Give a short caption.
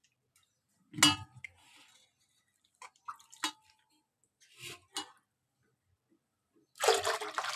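Hands squeezing and rinsing a lump of freshly churned butter in water in a steel bowl: scattered wet squelches and drips, washing out the sour buttermilk.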